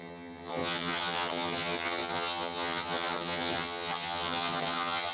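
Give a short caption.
Plastic packaging being unwrapped by hand.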